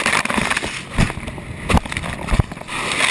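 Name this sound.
water spray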